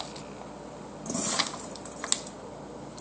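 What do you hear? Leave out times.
Cut cabbage leaves rustling and crunching faintly as a hand presses them down into a pressure cooker's inner pot.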